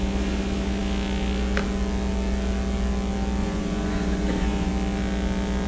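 Steady electrical mains hum, a stack of even unchanging tones, with two faint ticks.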